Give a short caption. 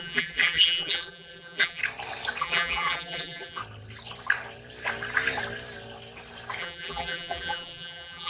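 Water splashing and dripping in a metal basin as a baby monkey is dipped and washed by hand, with high-pitched squeals and cries from the monkey.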